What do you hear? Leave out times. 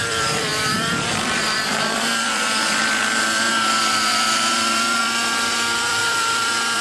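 Radio-controlled model helicopter running at high revs in flight.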